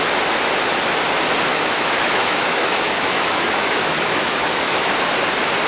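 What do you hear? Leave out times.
Whitewater river rapids rushing over and around boulders: a steady, even rush of water noise.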